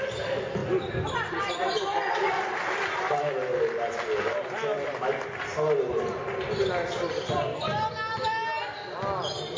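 Basketball game in a gym: the ball bouncing on the hardwood court amid echoing crowd chatter and voices. Near the end come short rising-and-falling sneaker squeaks on the floor.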